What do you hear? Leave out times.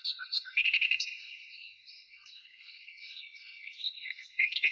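A run of animal sounds.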